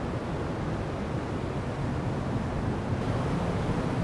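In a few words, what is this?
creek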